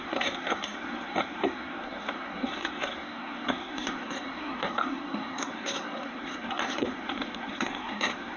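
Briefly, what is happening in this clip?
White hard-top slime being kneaded and pressed by fingers, giving off irregular sharp clicks and pops.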